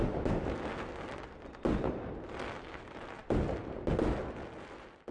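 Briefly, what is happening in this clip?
Fireworks going off.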